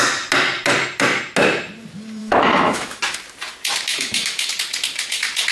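Claw hammer driving a nail into a wooden beehive frame's top bar, five quick sharp strikes about three a second. Then one louder knock, followed by a rapid run of light ticks.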